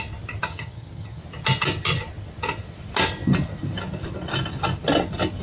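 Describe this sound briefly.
Small metal clicks, ticks and clunks of a screwdriver and hands working on a microwave oven magnetron's sheet-metal shield while it is moved onto the replacement magnetron.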